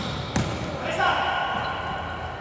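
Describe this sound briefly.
Indoor volleyball rally in a reverberant gym: sharp slaps of the ball being struck, with players calling and shouting on and off.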